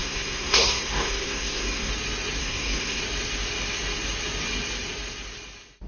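Lego Technic Great Ball Contraption module running: a steady whir and rattle of its motors, gears and small plastic balls rolling along the tracks, with one sharp clack about half a second in. The sound fades out over about a second near the end and drops to near silence.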